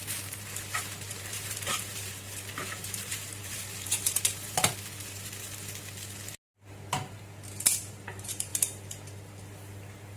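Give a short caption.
Spaghetti sizzling in a small square frying pan on a gas hob, with metal tongs clicking and scraping against the pan as the noodles are tossed.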